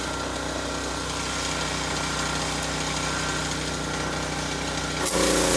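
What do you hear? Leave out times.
Pressure washer running steadily.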